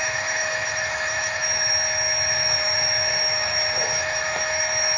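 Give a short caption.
Flextail mini battery air pump running with a steady whine over a rush of air.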